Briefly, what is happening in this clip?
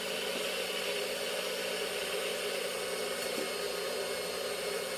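Clicks and knocks as a personal bullet-style blender's cup is set onto its motor base.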